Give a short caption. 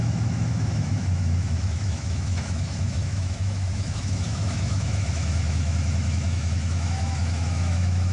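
Lifted Jeep's engine running steadily at low revs as it works up a rock ledge.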